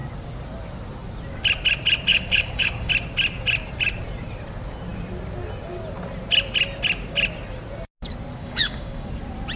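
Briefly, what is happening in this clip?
A kingfisher calling its mate.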